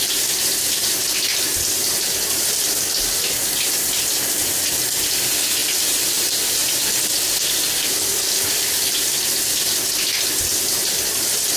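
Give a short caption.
Bollina micro-nanobubble handheld shower head spraying water steadily.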